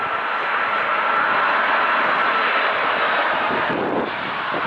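Boeing 747-400 freighter's four jet engines running at approach power as the aircraft flares just above the runway: a loud, steady rush with a thin high-pitched whine that fades about three seconds in.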